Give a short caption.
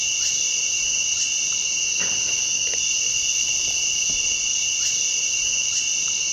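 Insects droning in a steady, even, high-pitched buzz.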